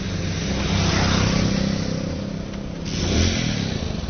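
A motor vehicle's engine running and speeding up twice, with road and wind noise swelling about a second in and again around three seconds in.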